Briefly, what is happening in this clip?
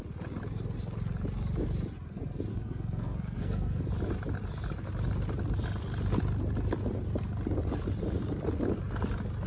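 Motorcycle engine running steadily at low speed on a rough, stony dirt track, with frequent knocks and rattles from the bumps and wind buffeting the microphone.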